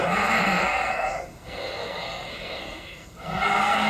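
A man breathing audibly: a breath lasting over a second, a fainter one after it, and another starting near the end.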